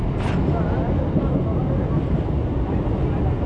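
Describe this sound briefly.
A MEMU electric multiple-unit passenger train running, heard from its open coach doorway: a steady, loud rumble of wheels on rail.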